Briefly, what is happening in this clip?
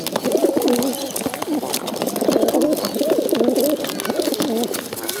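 Several feral pigeons cooing at once in continuous, overlapping wavering calls, close up. Many short sharp clicks run through it, from beaks pecking seed from a plastic bottle.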